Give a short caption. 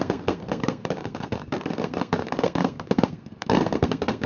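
Fireworks display.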